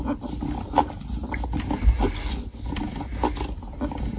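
Plastic dial of a wireless room thermostat being turned by hand: faint rubbing with a few light clicks, over a low steady rumble.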